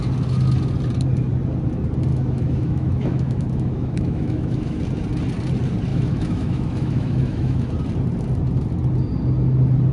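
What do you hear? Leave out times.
Shopping cart rolling through a supermarket aisle: a steady low rumble from the wheels on the tiled floor that fades and returns as it moves.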